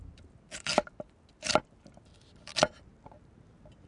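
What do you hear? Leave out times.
Cleaver chopping carrots on a wooden cutting board.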